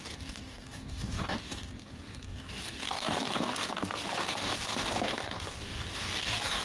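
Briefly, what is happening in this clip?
Ice cubes poured from a plastic bag onto fish in a plastic cooler, clattering and rattling as they fall, with the plastic bag crinkling.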